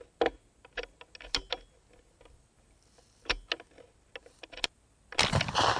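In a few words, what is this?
rifle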